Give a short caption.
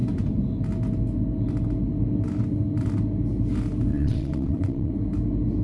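Electric commuter train running, heard from inside the carriage: a steady rumble of wheels on track under a steady hum, with frequent short sharp clicks.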